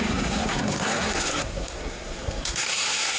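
Small Colt portable generator being pull-started and running. About two and a half seconds in, an electric drill starts with a steady high whine, boring into a black rhino's horn.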